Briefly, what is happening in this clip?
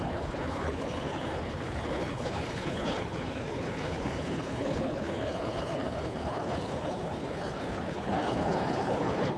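Brussels metro train in an underground station: continuous rumble and wheel noise on the rails.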